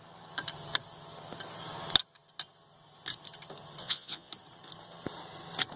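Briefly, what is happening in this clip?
Wrench clicking and clinking against the brass bleeder fittings of a SeaStar hydraulic steering cylinder as the bleed screws are tightened closed, in scattered sharp metallic clicks over a low steady hum.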